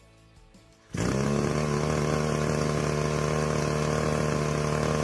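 Two-stroke brush cutter engine coming in suddenly about a second in and then idling steadily, running well on a newly fitted piston and cylinder.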